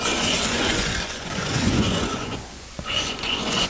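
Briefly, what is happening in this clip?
A foam gun dispensing low-expanding urethane foam adhesive, hissing in a series of spurts as beads are run onto a foam board.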